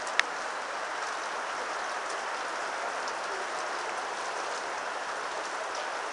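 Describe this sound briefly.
Heavy rain falling steadily, a continuous even hiss of rain on the ground and foliage.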